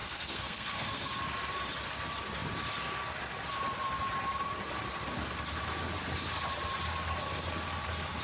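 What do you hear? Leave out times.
Concrete pump truck running as it pumps concrete through its boom hose.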